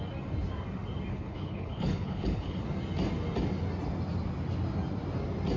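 JR East E653-series electric train rolling past with a steady rumble. Its wheels clack in three pairs of beats, one pair as each bogie crosses a rail joint.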